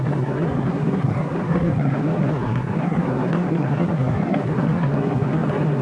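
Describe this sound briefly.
Space Shuttle launch roar.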